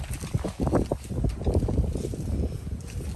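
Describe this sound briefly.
Irregular light knocks and taps of small objects being handled on a tabletop, over a steady low rumble.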